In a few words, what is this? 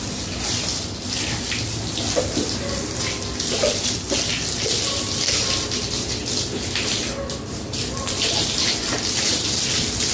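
garden hose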